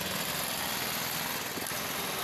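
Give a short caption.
Road traffic.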